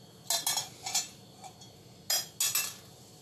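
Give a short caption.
Sharp metallic clinks and knocks against a stainless-steel mixing bowl while melted ghee is poured over shredded kunafa dough and worked in by hand.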